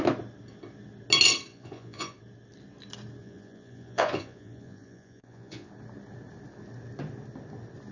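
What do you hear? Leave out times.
Kitchen clatter as ingredients go into a pot: a metal pot and utensils knocking, with several sharp clinks and water being poured. A faint steady hum runs underneath.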